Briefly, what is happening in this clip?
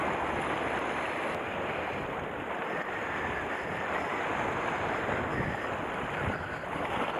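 Sea waves washing and splashing against a rocky shoreline, a steady wash of surf.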